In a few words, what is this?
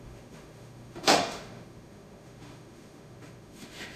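knock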